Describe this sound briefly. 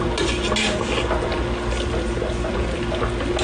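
Slotted spoon moving through broth in a stainless steel stockpot, with liquid sloshing and a few sharp clinks against the pot, over a steady hum.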